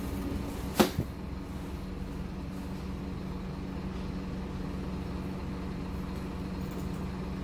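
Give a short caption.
Scania OmniCity bus's five-cylinder diesel engine running with a steady drone, heard from inside the passenger saloon.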